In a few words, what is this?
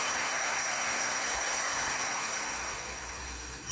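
waterfall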